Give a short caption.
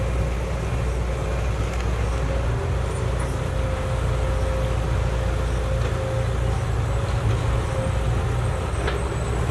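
Caterpillar 312C excavator's diesel engine running steadily under working load, a low drone with a steady whine above it, while the machine swings and dumps soil into a dump truck.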